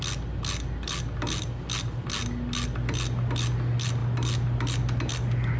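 Hand ratchet clicking as it backs out a small 10 mm brake caliper bolt, about three clicks a second, quicker near the end and stopping about five seconds in. A steady low hum runs underneath.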